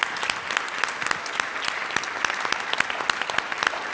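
Audience applauding, with sharp, evenly spaced claps standing out at about four a second.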